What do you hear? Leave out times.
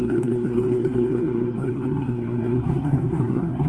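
Ski-Doo Summit 800R snowmobile's two-stroke twin being started on the electric starter.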